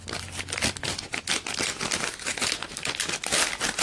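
A paper envelope being torn open right up against the microphone: a dense run of crackling rips and crinkles, loudest a little before the end.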